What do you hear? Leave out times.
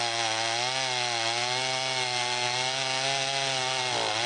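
Two-stroke chainsaw cutting the scarf (face notch) into a standing tree trunk, its engine pitch wavering up and down as the chain works through the wood under load.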